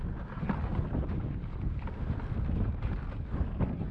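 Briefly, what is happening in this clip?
Wind buffeting the microphone over the steady rumble of a wooden dog sled running on a packed snow trail, with scattered short knocks and rattles from the sled.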